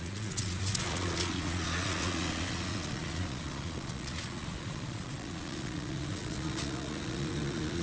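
Motorcycle engine idling steadily, its pitch creeping slightly up in the second half. A few faint rustles of dry leaf litter.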